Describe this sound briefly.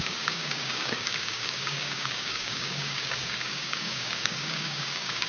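Hail falling through the trees and onto the brush and ground: a steady hiss dotted with many small sharp ticks of pellets landing.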